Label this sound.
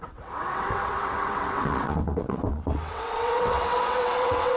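router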